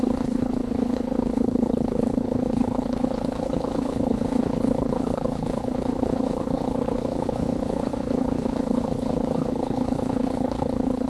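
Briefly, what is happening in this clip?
Trail motorcycle engine running steadily as the bike rides along a gravel track.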